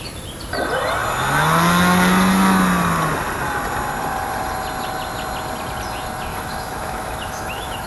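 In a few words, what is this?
model airplane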